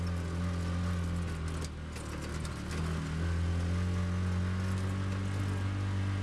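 Car engine running steadily with a low hum, getting slightly louder about halfway through.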